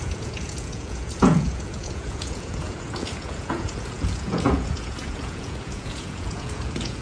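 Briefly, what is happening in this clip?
Light rain: a steady soft hiss with scattered drips ticking on surfaces.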